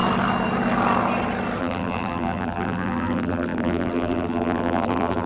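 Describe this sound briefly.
Merlin-engined WWII piston fighters, a Buchon-built Bf 109 among them, flying past overhead: a steady engine drone with a high whine that falls in pitch as they pass.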